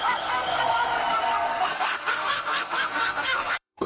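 High-pitched snickering laughter: a rapid string of short rising-and-falling 'hee' sounds, about five a second, with a long held high note over it in the first second and a half. It cuts off abruptly just before the end.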